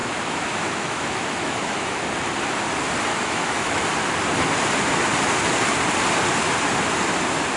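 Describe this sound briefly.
Pacific Ocean surf washing over and around shoreline rocks.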